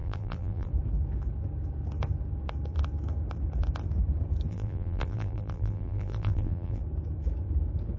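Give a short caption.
Car driving on an asphalt road, heard from inside the cabin: a steady low rumble of engine and tyres.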